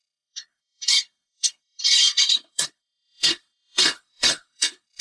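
Small bar tapping the bit bearing out of a Secoroc COP M6 down-the-hole hammer: about a dozen sharp metal-on-metal clinks at an uneven pace, growing louder from about two seconds in and coming about two a second near the end, as the bearing is knocked loose.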